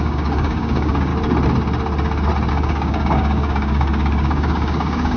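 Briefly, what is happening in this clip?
Diesel engines of a Mahindra tractor and a Caterpillar 320D3 GC tracked excavator running steadily.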